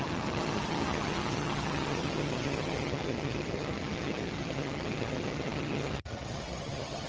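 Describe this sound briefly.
Steady rushing noise of flowing water.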